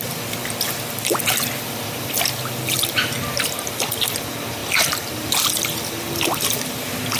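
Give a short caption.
Pool water splashing and sloshing in small, irregular splashes as a hand works a PVC sprayer assembly onto a return port under the water, over a low, steady hum.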